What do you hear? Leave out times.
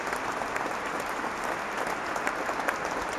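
An audience applauding, a dense, even clapping.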